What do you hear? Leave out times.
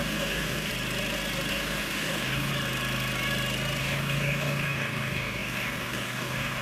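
YIKITO HD230 walk-behind tiller's 7 hp four-stroke petrol engine running steadily while the machine works the soil, its pitch dipping and rising a little now and then.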